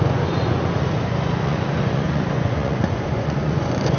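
Motorbike street traffic: a steady low scooter engine hum with road noise as the rider moves slowly among other motorbikes.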